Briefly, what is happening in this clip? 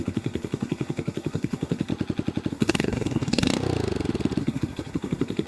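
2015 Honda Grom's 125cc single-cylinder four-stroke engine, with an aftermarket exhaust, idling with an even rapid pulse.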